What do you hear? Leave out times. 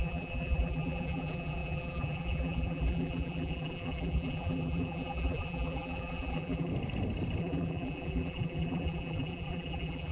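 Motorcycle engine idling close to the microphone, a loud, steady low rumble.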